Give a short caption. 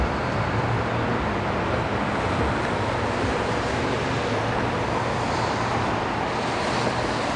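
City street traffic on wet pavement: a steady wash of tyre and engine noise from passing cars.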